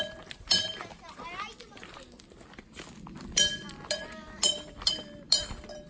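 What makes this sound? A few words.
bell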